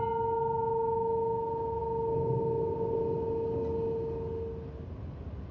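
A bell struck once at the very start, its clear tone ringing on and slowly fading away about four and a half seconds in, heard through the hall's speakers.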